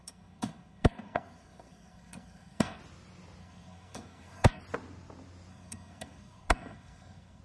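Construction-site tool work: irregular sharp knocks and strikes, about a dozen in all, the four loudest roughly two seconds apart, over a faint low hum. No drill is running in this stretch.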